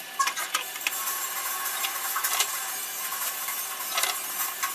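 Plastic spring clamps being set on a laser-cut lampshade frame during glue-up, with a series of irregular clicks, knocks and rattles from the clamps and the parts being handled.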